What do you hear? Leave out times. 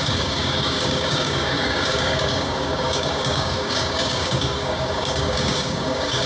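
Passenger railroad cars rolling past on steel rails: a steady rumble of wheels and running gear, with rapid irregular clicks and rattles from the wheels going over the track.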